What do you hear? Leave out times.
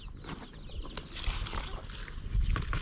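Chickens clucking and chirping.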